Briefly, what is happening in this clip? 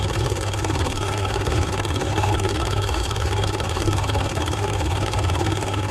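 Super 8 film projector running: a steady mechanical whirr over a low hum.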